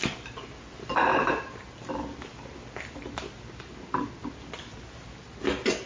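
Close-up eating sounds: a loud wet smack about a second in, then scattered soft clicks and smacks as fingers pick at chicken and dip food into a glass bowl of sauce, with a quick run of sharper clicks near the end.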